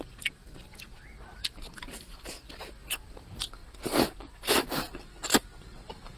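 Close-miked eating of mixed rice noodles with crunchy peanuts: short wet chewing clicks, then three loud slurps of noodles between about three and a half and five and a half seconds in.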